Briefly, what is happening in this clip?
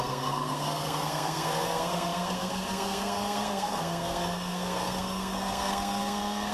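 VW Fun Cup race car's engine heard from inside the cockpit under hard acceleration.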